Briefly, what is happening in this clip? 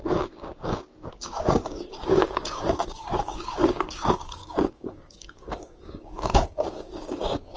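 Crunching and chewing of frozen, frost-coated balls bitten off wooden skewers: a dense run of crisp crunches, with a couple of brief pauses.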